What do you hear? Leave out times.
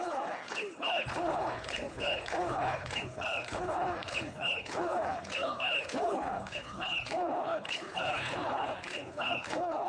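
Many men's voices shouting a rhythmic call together as they carry and bounce a Japanese portable shrine (mikoshi), the shouts overlapping without pause.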